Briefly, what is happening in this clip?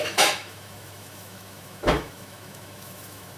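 Vegetable filling sizzling in a hot carbon-steel wok.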